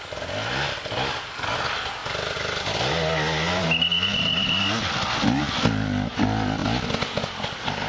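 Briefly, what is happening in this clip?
Off-road enduro motorcycle engine revving up and down over and over as the bike climbs a rough dirt trail under hard throttle.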